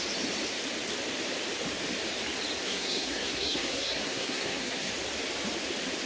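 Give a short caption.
Creek water running steadily.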